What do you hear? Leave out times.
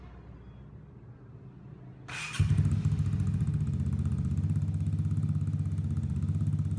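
Vespa Primavera scooter's single-cylinder engine running through a Prospeed Black Series aftermarket exhaust with its dB killer removed.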